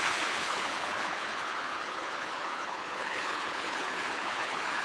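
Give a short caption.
Freight train tank cars rolling past at speed: a steady, loud rush of steel wheels on rail.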